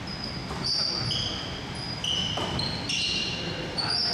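Basketball shoes squeaking on the court floor during play: several short high squeaks at different pitches, overlapping one another, with a few thumps of a basketball bouncing.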